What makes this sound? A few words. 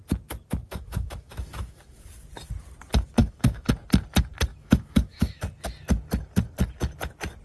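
brick on gravel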